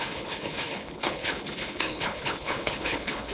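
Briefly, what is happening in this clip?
Egg and rice frying in an oiled wok, a steady sizzle.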